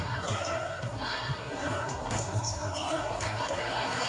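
Live basketball game sound in a gym: a basketball bouncing on the hardwood floor amid the voices of players and spectators.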